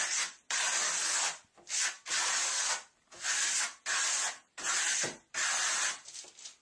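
A plastering trowel scraping sanded lime plaster (Marmorino KS) across a wall in long strokes. There are about seven separate scrapes, each half a second to a second long.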